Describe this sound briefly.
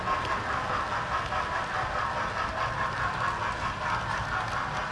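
Model train running along its track, heard close up from a camera riding on the train: a steady rolling noise of wheels on the rails, without pause.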